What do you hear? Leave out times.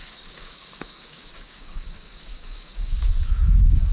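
Steady high-pitched insect chorus from the forest, running unbroken.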